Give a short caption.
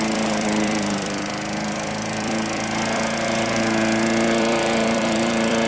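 Poulan Pro push mower's single-cylinder Briggs & Stratton engine running steadily under load as it cuts tall, wet grass, its pitch dipping and recovering a little as it pulls through the thick growth.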